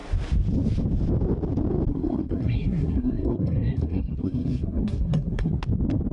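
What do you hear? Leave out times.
Wind gusting against the microphone, with a run of small crackling clicks as caked snow and ice are wiped off a frozen truck's window and door by a gloved hand.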